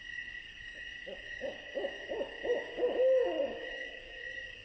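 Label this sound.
owl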